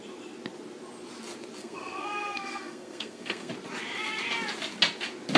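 A cat meowing twice, each a drawn-out call that rises and then falls in pitch, followed near the end by a few sharp knocks.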